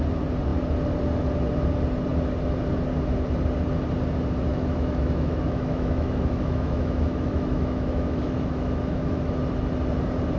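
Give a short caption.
Volvo B7TL bus's six-cylinder diesel engine running, heard from the lower saloon as a steady low rumble.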